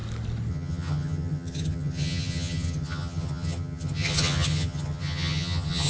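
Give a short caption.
Scraping, zipping rustles in several short bouts from the fly rod, reel and line being handled while fighting a hooked tarpon, over a steady low hum.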